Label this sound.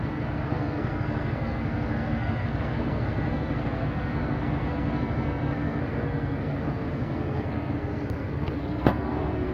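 diesel locomotive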